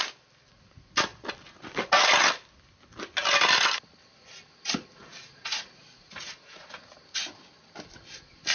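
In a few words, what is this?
shovel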